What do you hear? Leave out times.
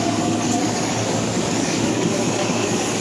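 SEPTA Silverliner IV electric multiple-unit train approaching along the platform and passing close by. Its steady electric hum and wheel noise grow louder as it nears.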